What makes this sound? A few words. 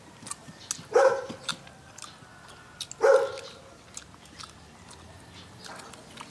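dog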